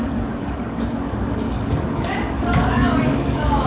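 A faint, distant voice speaking in the second half, over a low steady room hum, with a few soft clicks in the first half.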